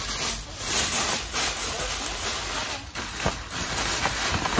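Paper rustling and crinkling as it is stuffed into a gift bag, an irregular crackle with a few sharper crinkles near the end.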